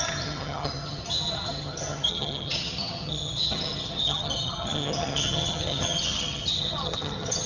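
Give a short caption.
Basketball game on a hardwood court in a large gym: the ball bounces repeatedly on the floor, sneakers squeak in short high chirps, and players' voices call out, all echoing in the hall.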